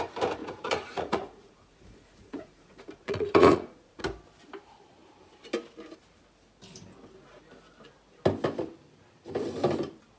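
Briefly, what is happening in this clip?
Plastic parts of a Nespresso Lattissima coffee machine being handled: the drip tray sliding out, and the clear water tank lifted off and set down on the counter, in a string of separate clicks, knocks and rattles.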